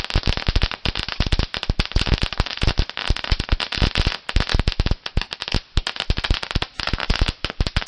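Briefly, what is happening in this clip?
Shogun 'Crackling Crawfish' firework going off: a dense, rapid run of crackling pops over a hiss as it throws out showers of sparks.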